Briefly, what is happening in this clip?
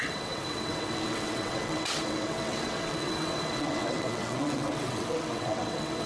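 Steady whirring hum of laboratory instrument cooling fans, with a faint constant high whine and a few light clicks.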